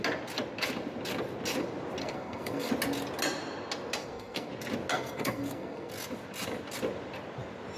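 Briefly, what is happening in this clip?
Steel ring spanner clicking and clinking on a bolt head while a bolt on a truck gearbox bracket is being undone, in quick irregular runs of sharp metallic clicks.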